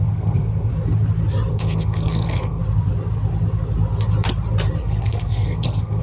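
Pokémon trading cards being handled and slid against each other: a few short rustles and sharp clicks, about one and a half seconds in and again around three and a half to five and a half seconds in, over a steady low hum.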